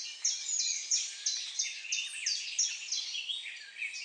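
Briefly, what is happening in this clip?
A dense chorus of small songbirds singing from the wetland reeds and woods, with rapid, repeated high notes overlapping.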